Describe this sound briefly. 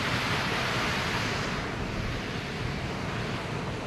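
Steady rush of a waterfall's white water pouring through a narrow rock channel.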